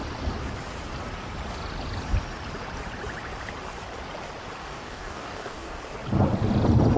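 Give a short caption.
Steady rain falling on rainforest foliage.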